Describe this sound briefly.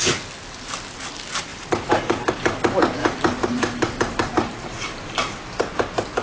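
Cleaver chopping spring onions on a thick wooden chopping board.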